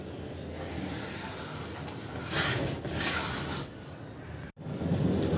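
Hands rubbing and pressing around a subwoofer's paper cone and rubber surround to seat the freshly glued cone; a faint dry rubbing, with two louder strokes about midway.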